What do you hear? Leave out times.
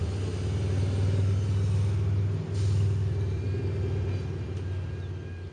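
A PCC streetcar running along its track as it approaches and passes close by.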